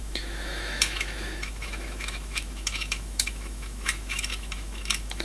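Light scattered clicks and taps of steel sword fittings being handled as a sidesword's pommel and hilt are fitted back onto its tang, with a short faint rasp about half a second in.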